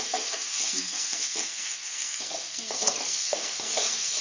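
Chopped tomatoes, onions and garlic sizzling as they fry in oil in a metal kadai, the tomatoes softening. A wooden spatula scrapes and stirs them against the pan in repeated short strokes.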